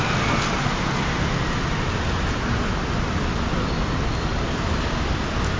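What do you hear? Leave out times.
City street traffic.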